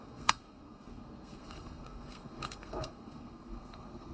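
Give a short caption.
Plastic clicks and handling noise from a Panasonic portable cassette player turned over in the hands, its lid and casing clicking now and then.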